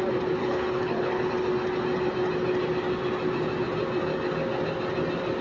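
Meter-gauge diesel locomotive's engine running steadily as the locomotive moves slowly past. A steady hum sits over the engine rumble and fades out about two-thirds of the way through.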